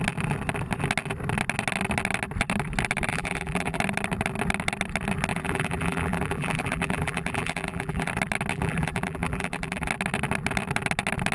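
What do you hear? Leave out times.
Steady rushing wind noise buffeting the microphone of a handlebar-mounted action camera as a mountain bike rolls along at speed.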